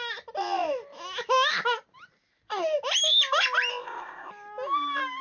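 A toddler laughing in bursts, with a short pause about two seconds in, then a high squeal followed by longer drawn-out laughing.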